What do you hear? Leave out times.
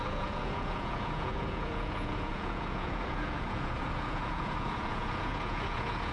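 City street traffic dominated by a heavy vehicle's engine running steadily close by.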